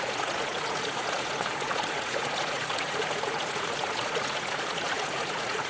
Soundscapes > Nature
Stream - Flowing, bubbling
A small stream bubbling down the mountain. Recorded with a Zoom H2n in 4 channel surround mode
babbling, brook, bubbling, creek, flow, flowing, gurgle, gurgling, liquid, relaxing, river, splash, stream, trickle, water